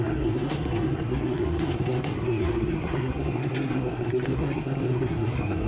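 Haemonetics Cell Saver running in its purge cycle: a steady machine hum with one fixed tone, joined about two seconds in by a faint higher tone.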